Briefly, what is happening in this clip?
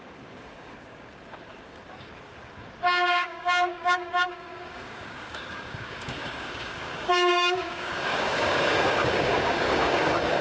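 ЭД4М electric multiple unit sounds its horn in about four short blasts.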